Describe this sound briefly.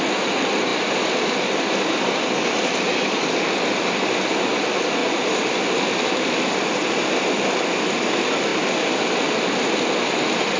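Steady cabin noise inside an Airbus A380 airliner in flight, heard from a window seat: an even, unbroken rush of airflow and engine noise.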